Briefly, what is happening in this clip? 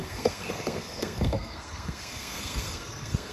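Small birds chirping on and off.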